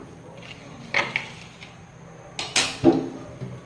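A few short knocks and clinks of a stainless steel mixing bowl being handled and moved on a wooden table, the loudest about two and a half seconds in.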